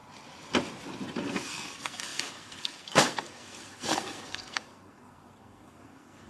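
A wild boar rummaging in plastic rubbish bags at wooden bin enclosures: rustling and crackling plastic with a few sharp knocks, the loudest about three seconds in, dying away after about five seconds.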